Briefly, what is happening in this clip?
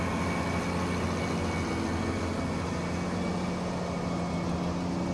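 John Deere 8760 four-wheel-drive tractor's diesel engine running steadily while pulling a dirt scraper past, growing somewhat fainter as it moves away.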